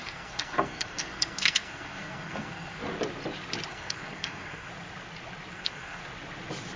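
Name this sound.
boat knocks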